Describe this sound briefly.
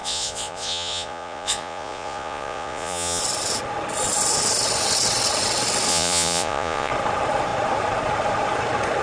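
Electric wood lathe humming steadily while a hand-held turning chisel cuts a spinning redwood blank, a hissing scrape of tool on wood.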